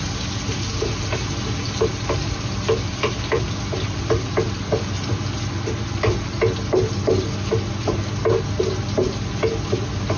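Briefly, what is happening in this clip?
Chopped garlic, ginger and bay leaves sizzling steadily in hot olive oil in a frying pan, with a wooden spatula knocking and scraping against the pan at irregular moments as they are stirred.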